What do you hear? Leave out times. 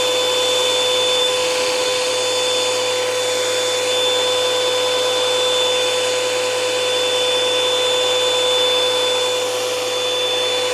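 Bosch AQT 125-bar pressure washer running steadily with the lance open and no nozzle fitted, a constant motor-and-pump hum with a high whine. The pump is drawing water through to push out air and grit before the nozzle goes on.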